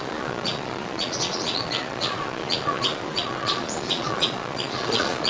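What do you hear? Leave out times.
Early-morning outdoor recording of small birds chirping.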